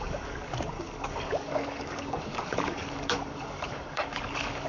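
Background sounds aboard a fishing boat at sea: wind and water noise under a faint steady hum, broken by a few sharp clicks.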